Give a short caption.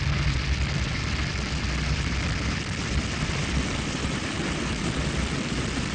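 A BMW 1M at track speed, heard from a camera mounted outside on its front left fender: steady wind rush over the microphone and tyre and road roar, with the car's twin-turbo inline-six running underneath.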